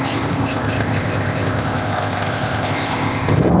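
Motorcycle engine running at a steady speed while riding, a low even hum. Near the end a loud rush of wind on the microphone and a voice cut in.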